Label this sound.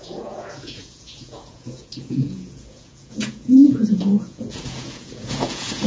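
bag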